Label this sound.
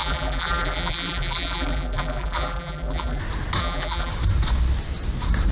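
nut and bolt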